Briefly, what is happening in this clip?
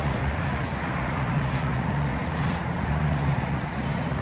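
A motor running steadily, a low hum that shifts in pitch a few times, over a steady background rush, with a couple of faint knocks.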